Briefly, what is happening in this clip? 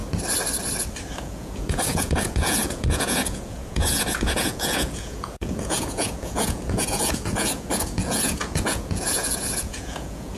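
Ballpoint pen scratching on paper in quick strokes, in bursts of scribbling separated by short pauses.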